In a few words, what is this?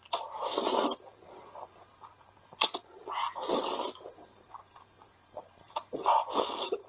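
noodle slurping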